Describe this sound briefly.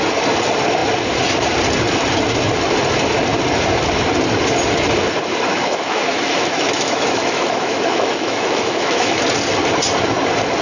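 Narrow-gauge (785 mm) train running steadily along the track: a continuous rumble of wheels on rails, with a few faint clicks from the rail joints.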